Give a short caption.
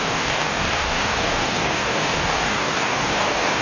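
Steady rush of a shallow stream flowing over rocks, an even hiss of water that does not change.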